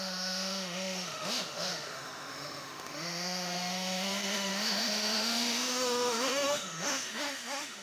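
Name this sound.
RC car engine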